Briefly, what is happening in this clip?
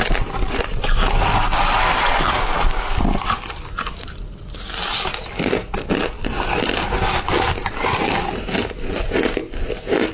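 Crushed ice crunching and crackling as it is chewed, close up.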